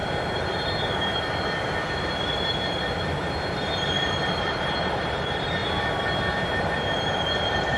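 Railroad turntable turning a Southern Pacific SD diesel locomotive: a steady, high, slightly wavering squeal over a constant low rumble.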